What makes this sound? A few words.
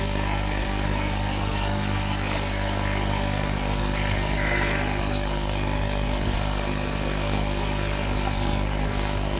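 bird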